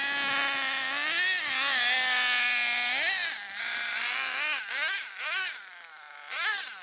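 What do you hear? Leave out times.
Small nitro engine of a 4tec RC car (Picco .21) running hard as the car is driven, its pitch rising and falling again and again with the throttle.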